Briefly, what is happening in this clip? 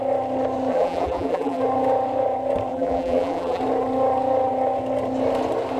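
Cement mixer running steadily, heard from inside its turning drum: a constant machine hum with the gritty rush of concrete mix tumbling against the drum wall.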